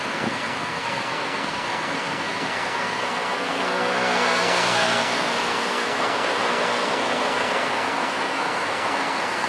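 Steady diesel engine noise from heavy construction machinery running at a piling site, with a louder rushing hiss swelling up about four seconds in and easing off a couple of seconds later.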